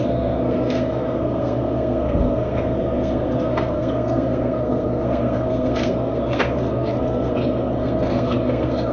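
Eating sounds: plastic forks clicking and scraping on paper plates, with chewing, over a steady electrical-sounding hum.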